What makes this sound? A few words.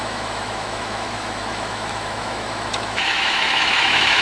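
bus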